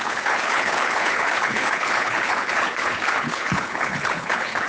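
Audience applauding: many hands clapping that start suddenly, then slowly die down near the end.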